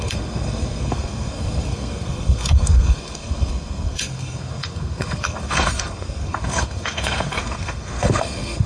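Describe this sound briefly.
Metal engine parts clinking and clicking as they are handled: the transmission gear shaft and its gears from a Suzuki RM85 engine being fitted against the crankcase. Scattered sharp clicks.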